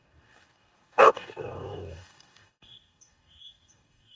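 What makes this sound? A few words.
dog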